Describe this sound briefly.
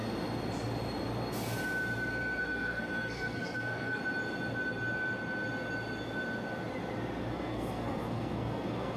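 Taiwan Railway EMU500 electric multiple unit pulling in alongside a station platform, with a continuous rolling rumble. High-pitched wheel and brake squeals come and go over it.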